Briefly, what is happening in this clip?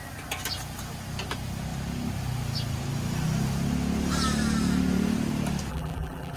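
A motor vehicle passing on the road.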